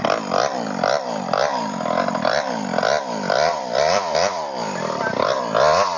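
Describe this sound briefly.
Two-stroke chainsaw cutting through a sengon log, its engine note rising and falling as the chain works through the wood.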